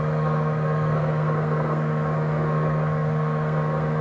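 Steady electrical hum in the recording: several unchanging tones with a faint hiss underneath.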